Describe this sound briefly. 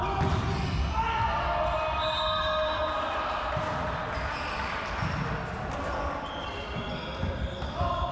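Indoor volleyball play in a large, echoing sports hall: thuds of the ball and players' feet.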